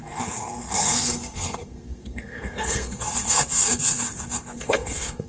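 Paper towel rustling and rubbing as it is used to wipe the mouth, in two scratchy spells of a second or so each, with a few small clicks and a sharper click near the end.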